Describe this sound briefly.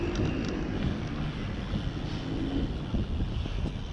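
Wind buffeting the microphone of a camera on a moving bicycle, over a steady rumble of road and traffic noise, with scattered small clicks.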